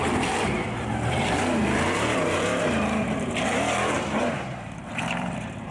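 Off-road race truck's engine revving hard, its pitch climbing and dropping again and again as the throttle is worked on the dirt track. It eases briefly about four and a half seconds in, then gives a quick rise and fall near the end.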